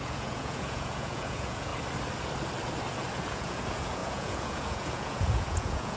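Storm water gushing steadily out of a clay-tile drainage pipe outlet and splashing over broken tile and rock, the drain running full after a heavy rain. A few low thumps on the microphone about five seconds in.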